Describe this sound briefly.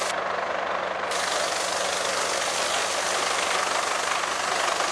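Planalto P 180 mobile wood chipper working, a steady engine hum under a dense, even noise as wood chips are chipped and conveyed into a truck trailer.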